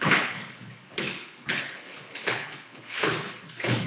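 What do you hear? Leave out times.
Border terrier puppy scrambling over a hardwood floor among tennis balls: irregular knocks and thumps of paws and balls on the wood.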